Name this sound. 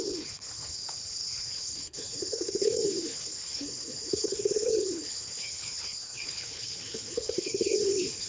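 dove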